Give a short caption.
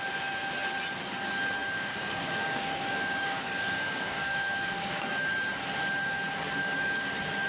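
BJF115WX semi-automatic edge banding machine running: a steady mechanical hum with a steady high whine.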